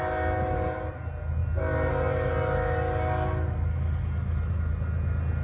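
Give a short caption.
The lead BNSF diesel locomotive's air horn sounds for a grade crossing.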